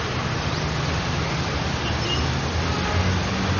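Steady low rumble of background road traffic, with no clear bird call standing out.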